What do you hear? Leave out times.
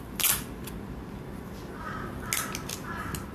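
Heavy-duty duct tape being worked by hand.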